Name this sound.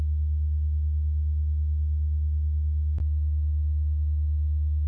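sine tone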